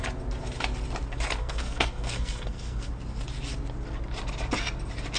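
Paper banknotes being handled: irregular crisp rustles and flicks as a fan of dollar bills is sorted and slid into a plastic binder envelope pocket, over a low steady hum.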